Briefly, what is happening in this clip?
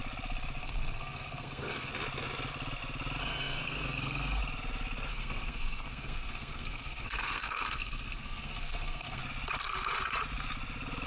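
Dirt bike engine running as the bike is ridden along an enduro trail, with a few short knocks and rattles from the rough ground.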